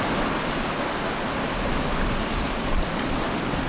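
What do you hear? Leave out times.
Sea surf washing against a rocky shore, with wind noise, as a steady loud rush.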